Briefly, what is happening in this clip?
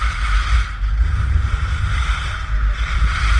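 Wind noise on a GoPro's microphone during a fast ski descent, with the skis' edges scraping across hard-packed groomed snow.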